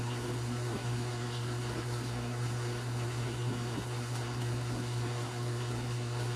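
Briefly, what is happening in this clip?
Vintage General Electric Spacemaker portable top-load washing machine agitating a load of clothes in water at its slower, gentle wash speed: water sloshing over a steady low motor hum.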